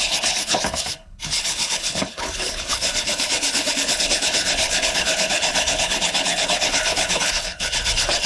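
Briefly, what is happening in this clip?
A few metal clinks.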